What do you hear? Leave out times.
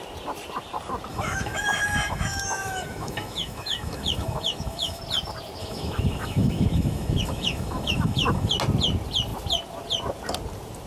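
Indian Runner ducklings peeping in quick runs of short high chirps, with rustling in the nest straw.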